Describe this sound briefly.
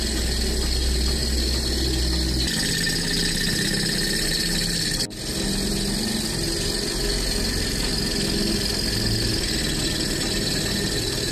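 Model single-cylinder Stirling hot-air engine running steadily, belt-driving a small DC generator, with a steady high-pitched squeal over the mechanism's running noise.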